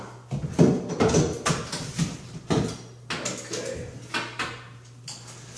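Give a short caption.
Claw hammer striking and breaking up the fiberglass bathtub surround at the wall, an irregular run of sharp knocks mixed with cracking and snapping of the panel as pieces are broken loose.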